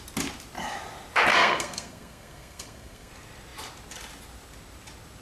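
A red-handled wire stripper snipping and stripping hook-up wire, with sharp clicks, a louder scraping rustle about one and a half seconds in, then a couple of faint handling clicks.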